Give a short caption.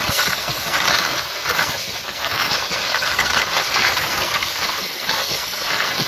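Passenger train running on the track, heard from aboard: a steady rush of running noise broken by frequent short clicks and rattles from the wheels and coach.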